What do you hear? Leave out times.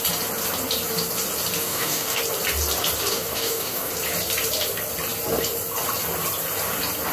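Water running steadily from a tap, with scattered sharp clinks and knocks.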